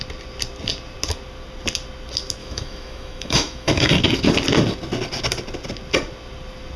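A knife blade slitting packing tape on a cardboard box: scattered sharp ticks and scratches, with a loud click about three and a half seconds in, then about a second of scraping along the tape.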